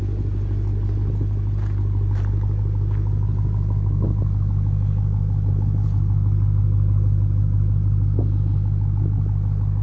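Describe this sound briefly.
Dodge Challenger SRT Hellcat Redeye's supercharged 6.2-litre V8 idling steadily, a low, even engine note that holds without revs.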